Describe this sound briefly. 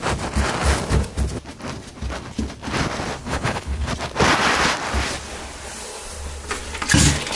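Trigger spray bottle squirting bleach solution onto paper towel laid over shower sealant.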